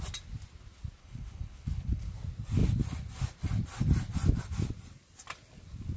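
Silky Big Boy 2000 folding pull-stroke hand saw cutting through a branch of green wood in quick back-and-forth strokes. The sawing stops briefly about five seconds in, then starts again.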